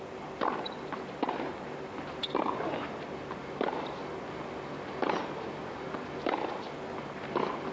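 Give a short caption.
Tennis rally.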